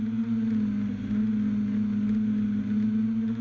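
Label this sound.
drone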